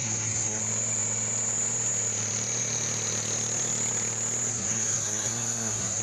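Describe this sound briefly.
Diesel engines of old Nissan cargo trucks pulling uphill, a steady low hum that grows louder as the trucks approach and pass close by. A steady high insect drone runs over it.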